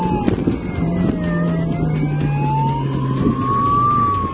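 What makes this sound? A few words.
police siren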